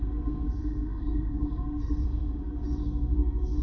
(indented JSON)
{
  "title": "from/behind window, Mladinska, Maribor, Slovenia - saturday noon siren, pigeons, swallows, glass bowl",
  "date": "2014-05-03 12:00:00",
  "latitude": "46.56",
  "longitude": "15.65",
  "altitude": "285",
  "timezone": "Europe/Ljubljana"
}